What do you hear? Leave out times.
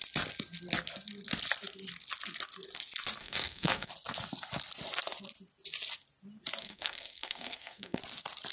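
Plastic shrink-wrap being torn and peeled off a DVD case. Scattered crackles and clicks come first.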